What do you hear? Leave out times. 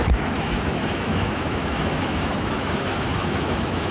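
Waterfall rushing steadily, a continuous roar of falling water.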